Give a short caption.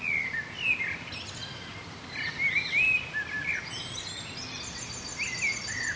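Small songbirds chirping and twittering, many short, quick calls overlapping without pause.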